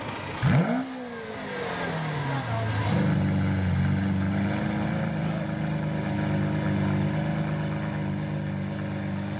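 Lamborghini Aventador's 6.5-litre V12, on a loud aftermarket exhaust, starting up. It catches with a loud flare of revs about half a second in, then the revs fall over about two seconds into a steady idle.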